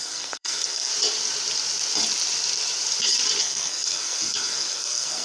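Fried onions and whole spices sizzling in hot oil in a large aluminium pot, with a steel ladle stirring and scraping through them about once a second.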